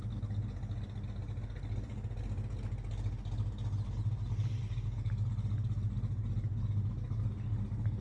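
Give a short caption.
An engine idling steadily.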